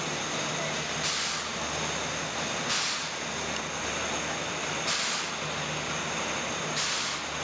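Fish-processing plant machinery running with a steady low hum, beside a steaming cooking tank. Short hisses come about every two seconds, four times in all.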